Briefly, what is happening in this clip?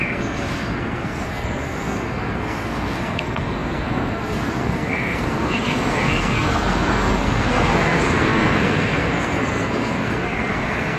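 Steady road traffic noise.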